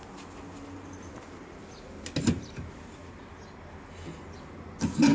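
Small hinged wooden hatch in a wall being handled, opened and swung, giving light wooden knocks and clacks: a pair about two seconds in, then a louder cluster near the end.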